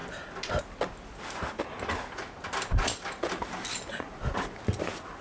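Standard poodle nosing at close range, sniffing with scattered rustles and clicks. A dull thump about two and a half seconds in.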